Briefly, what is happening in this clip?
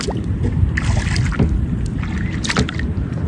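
Kayak being paddled across choppy, turbulent water.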